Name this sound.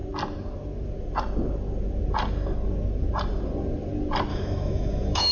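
telephone bell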